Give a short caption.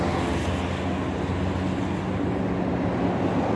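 Road traffic: a motor vehicle's engine running with a steady low hum over a constant rush of traffic noise.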